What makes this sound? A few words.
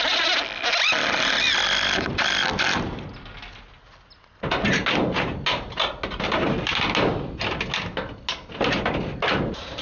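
impact driver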